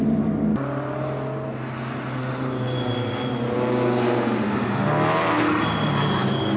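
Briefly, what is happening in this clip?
Several GT and touring race cars passing one after another at speed, their engines revving up and down through gear changes.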